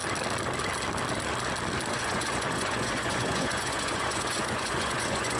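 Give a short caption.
Small motorcycle engine running steadily while riding, mixed with road and wind noise.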